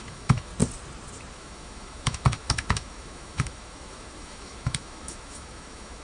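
Keys being pressed one at a time to enter a division into a calculator: a scattered series of light clicks.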